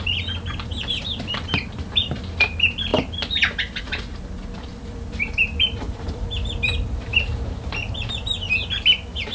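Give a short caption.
Young chickens peeping.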